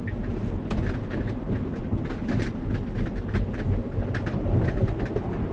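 Low, steady road and tyre rumble inside the cabin of a Tesla Model Y driving on, with faint scattered ticks. The car is electric, so there is no engine note.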